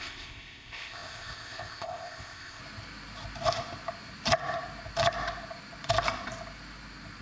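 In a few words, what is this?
kitchen utensil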